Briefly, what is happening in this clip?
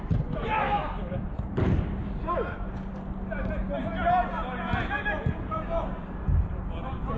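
Players calling out during a small-sided football game, with scattered sharp thuds of the ball.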